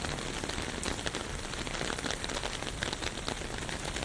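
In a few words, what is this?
rain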